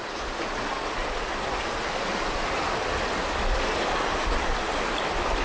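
Fast glacial meltwater river rushing over rocks: a steady, even rush of water.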